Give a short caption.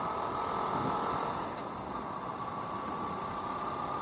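Motorcycle running at road speed: a whining engine and drivetrain tone over steady road and wind noise.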